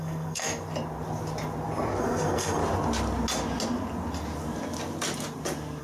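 Metal clinks and scraping of a spanner working the bolts on a milling machine's head, being loosened so the head can be tilted. There are half a dozen sharp clinks spread through the sound, a stretch of rubbing in the middle, and a steady low hum underneath.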